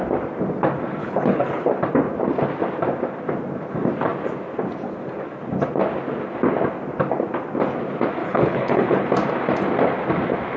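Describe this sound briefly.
Fireworks and firecrackers going off all over a city at once: a dense, continuous barrage of overlapping distant bangs and crackles.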